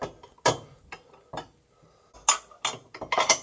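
Metal clicks and clinks from steel gooseneck hitch bracket and bolt hardware being fitted under a pickup. The clicks come singly at first, then in a quick run about three seconds in.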